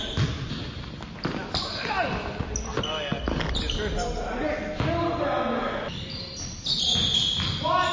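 Basketball bouncing on a hardwood gym floor, with several sharp knocks, amid players' voices calling out, all echoing in a large gymnasium.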